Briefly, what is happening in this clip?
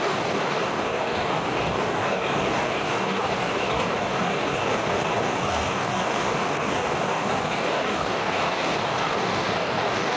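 Handheld propane torch on a camp propane cylinder, its flame hissing steadily as it chars oak wood.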